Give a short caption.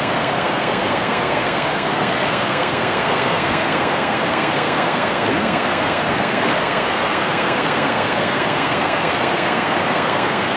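Steady rush of a whitewater rapid, the river pouring over rock ledges and churning into white water.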